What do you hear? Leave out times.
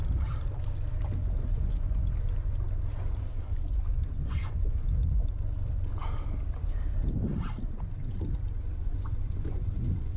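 Wind buffeting the microphone of a body-worn action camera: a steady low rumble, with a few faint clicks and knocks.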